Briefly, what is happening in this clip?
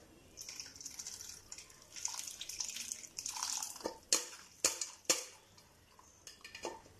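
Mutton stock pouring from a pressure cooker through a stainless-steel mesh strainer into a clay pot.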